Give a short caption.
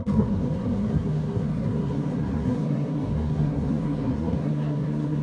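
Small outboard motor on an inflatable boat running at low throttle.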